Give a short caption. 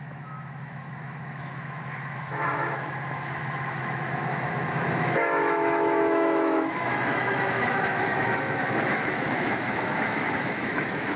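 Florida East Coast freight train.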